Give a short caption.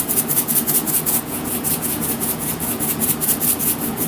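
Small shaker bottle of candy sprinkles shaken hard and fast.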